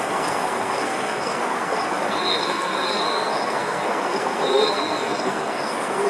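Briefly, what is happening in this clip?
Steady background noise of distant city traffic.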